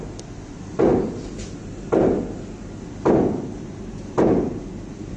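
Repeated heavy blows struck at a steady pace, a little more than one a second, six in all, each dying away quickly.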